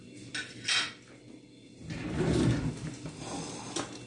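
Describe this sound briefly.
A pastry brush rubbing oil over a metal baking tray, with several sharp knocks and clinks of the tray and utensils.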